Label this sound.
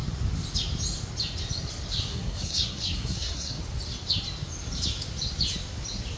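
bird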